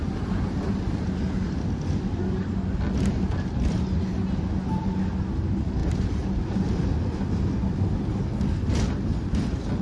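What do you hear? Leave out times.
Hong Kong double-decker tram running along its street rails: a steady low rumble with a humming tone that fades in and out, and scattered sharp clicks from the wheels on the track.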